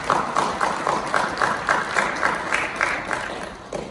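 A small audience applauding, with one clapper close by whose claps stand out at about four a second. The applause stops near the end.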